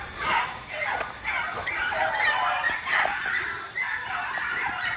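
A pack of beagles baying on a rabbit's scent trail: many short, overlapping yelps and howls, the hounds giving tongue as they run the track.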